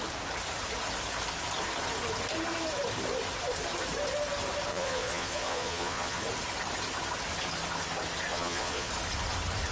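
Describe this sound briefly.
Steady rain falling on a wet path and lawn.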